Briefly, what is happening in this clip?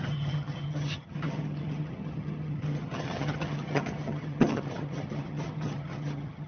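Hand tool rubbing and scraping over the surface of a wooden speaker cabinet as a textured cement finish is worked on, with a few short sharp knocks, over a steady low hum.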